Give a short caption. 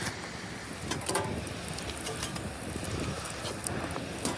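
Wood fire crackling in a samovar's firebox.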